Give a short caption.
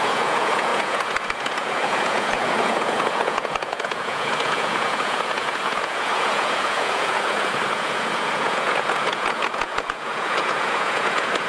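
Miniature railway train running along the track, heard from a riding car close behind the locomotive.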